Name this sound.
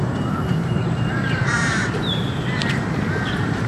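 bird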